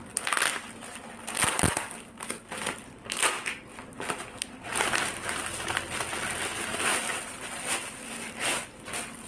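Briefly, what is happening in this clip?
Plastic packaging, a courier mailer and the clear plastic wrap around a handbag, crinkling and rustling in irregular bursts as it is opened and pulled away by hand.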